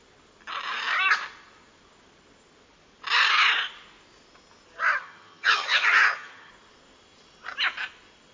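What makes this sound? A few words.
macaw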